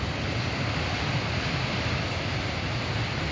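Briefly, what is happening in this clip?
Heavy storm surf breaking and washing over a rocky volcanic shore, a steady, loud rush of waves.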